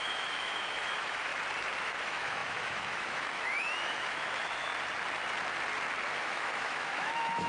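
Audience applauding steadily, with a few high whistled notes rising and holding over the clapping.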